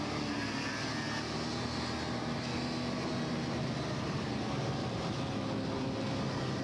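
Snowmobile engine running steadily and loudly.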